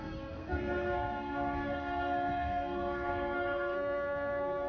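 Many boats' horns sounding together in long, steady blasts that overlap into a chord, the salute that closes the boat show. More horns join a little under a second in, and the sound gets louder.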